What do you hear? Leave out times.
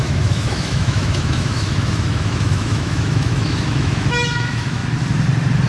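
Steady rumble of motor traffic, motorbikes and cars.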